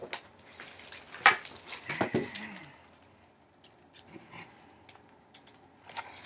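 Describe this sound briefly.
Knocks, taps and paper rustles from a large picture book being handled and held up.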